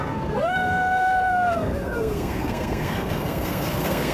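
A rider's long "whoo" that rises, holds for about a second and glides down, over the steady rumble and rushing air of the Expedition Everest roller coaster train.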